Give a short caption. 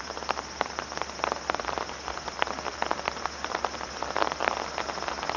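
Rain falling, with large drops striking close to the microphone in many irregular sharp taps over a steady hiss.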